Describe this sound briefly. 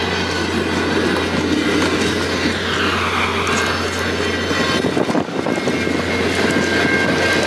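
Via Rail passenger cars rolling past close by: a steady rumble with the clickety-clack of wheels over rail joints.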